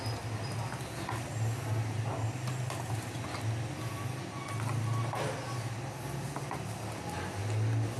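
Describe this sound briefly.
Metal utensil stirring thick cake batter in a glass bowl, with scraping and a few sharp clinks against the glass, over a low hum that swells and fades.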